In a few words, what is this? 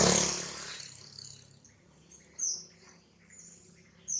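bird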